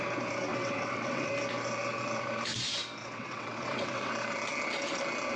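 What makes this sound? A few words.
drain snake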